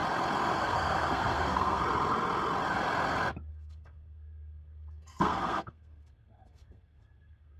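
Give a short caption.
Handheld gas torch burning with a steady hiss while it heats a bent steel steering shaft clamped in a vise, to soften it for straightening.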